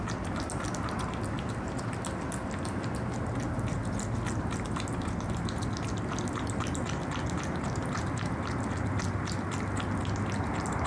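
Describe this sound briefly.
An opossum eating yogurt, a steady run of small wet clicks and smacks from its mouth.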